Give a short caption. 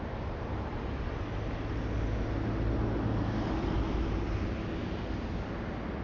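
Steady outdoor road-traffic noise.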